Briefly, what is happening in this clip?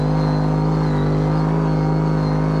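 CFMoto 1000 ATV's V-twin engine running hard at steady, high revs while climbing with two riders aboard.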